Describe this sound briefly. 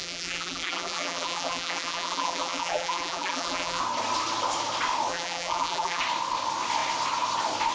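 Tap water rushing through a homemade Tesla turbine with a rotor of hard-disk platters, with water spraying and splashing from the housing as a steady hiss.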